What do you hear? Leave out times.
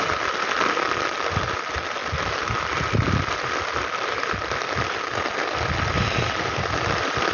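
Heavy rain pattering on an umbrella held overhead, with wind buffeting the microphone in low rumbles that come and go.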